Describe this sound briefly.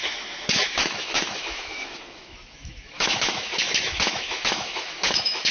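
Pistol fired in quick strings of shots during a practical shooting stage.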